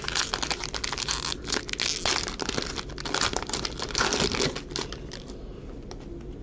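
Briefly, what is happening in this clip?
Foil wrapper of a trading-card pack crinkling and being torn open by hand. It comes in three bursts of rustling with sharp snaps, with short quiet gaps between.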